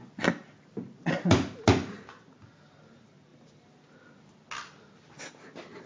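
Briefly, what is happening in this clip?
A person struggling to pull free of tape bound round the wrists, with several short, sharp puffs of breath and rustling.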